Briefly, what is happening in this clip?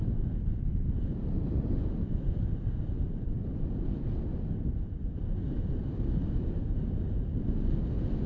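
Wind rushing over an action camera's microphone in paraglider flight: a steady, deep rush of noise throughout.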